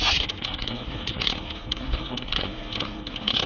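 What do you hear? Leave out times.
A car's road and engine noise heard from inside the cabin while driving: a steady low rumble, with frequent short clicks and crackles throughout.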